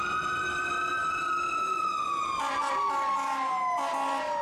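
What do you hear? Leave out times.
Several fire engine sirens wailing at once.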